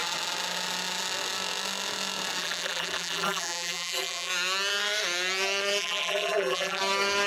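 Small drag motorcycle running at the start line, then launching about three seconds in and accelerating hard. The engine note climbs and falls back at each upshift, about once a second.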